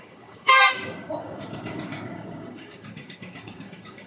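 A vehicle horn gives one short toot about a second in, over steady road traffic noise.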